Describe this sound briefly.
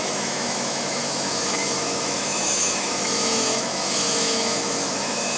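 Disc sander running with a steel axe head held against the spinning disc, grinding the cutting edge: a steady motor sound.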